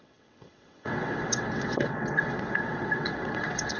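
Handling noise from a stone-bead bracelet being moved close to the microphone: several light clicks and one sharper click about two seconds in. After about a second of silence, a faint steady hiss comes in underneath.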